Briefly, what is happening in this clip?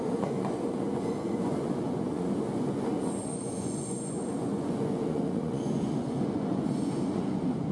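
Nankai electric train pulling out and accelerating past.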